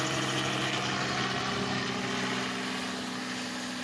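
An engine running steadily: a loud low hum that holds one pitch and eases off slightly in the second half.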